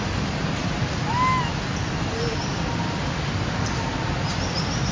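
Outdoor tree-canopy ambience: a steady low background rumble with faint high bird chirps, and one short call that rises and falls in pitch about one and a half seconds in.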